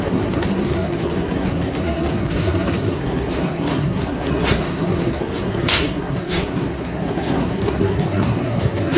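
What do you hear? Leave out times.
Indesit IDC8T3 condenser tumble dryer running, its motor and fan giving a steady hum with a held tone as the drum turns.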